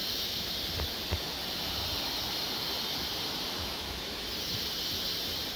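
Steady high-pitched hiss of rainforest ambience that swells and fades slowly, with a couple of soft footsteps on the walkway about half a second in.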